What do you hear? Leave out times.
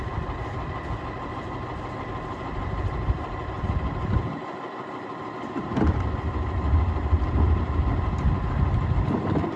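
Heil front-loader garbage truck with a Curotto Can arm working, its diesel engine running steadily.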